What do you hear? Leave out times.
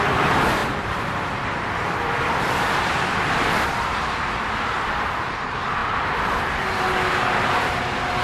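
Continuous motorway traffic: tyre and engine noise from cars and lorries passing at speed, swelling and fading as each vehicle goes by.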